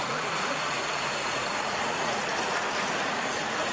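Articulated street tram rolling past on city street track round a curve, a steady noise of wheels on rail with street traffic behind it.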